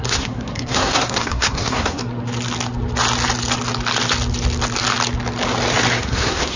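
A thin white plastic bag rustling and crinkling in irregular handfuls as things are stuffed into it, over a faint steady low hum.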